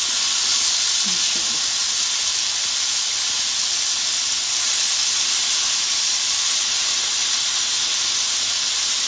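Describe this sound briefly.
Marinated chicken tikka skewers sizzling steadily in hot oil in a large frying pan.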